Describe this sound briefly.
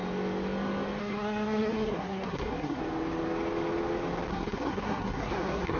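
Mazda Miata's stock 1.6-litre four-cylinder engine with a Racing Beat intake, heard from inside the cabin during an autocross run. The engine note repeatedly climbs and drops as the car accelerates and slows between the cones.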